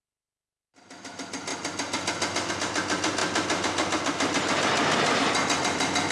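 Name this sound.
hydraulic breaker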